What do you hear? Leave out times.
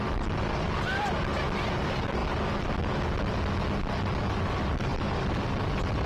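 Motorboat engine running at speed while towing, with strong wind buffeting the microphone and the wake rushing; loud and steady.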